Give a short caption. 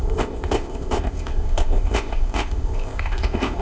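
Chewing a mouthful of rice eaten by hand.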